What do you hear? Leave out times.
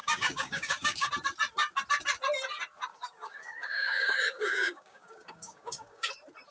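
A flock of chickens clucking and squawking as roosters are caught by hand.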